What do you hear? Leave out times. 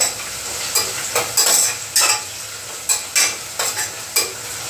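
Metal ladle scraping and clinking against a stainless steel pressure cooker as sliced onions are stirred while frying in oil, over a steady sizzle.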